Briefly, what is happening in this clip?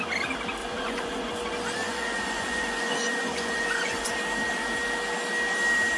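Deerma VC25 cordless stick vacuum running steadily as it is pushed over a rug and floor: a constant motor hum with a higher whine that changes pitch now and then. A few short sharp clicks are heard along the way.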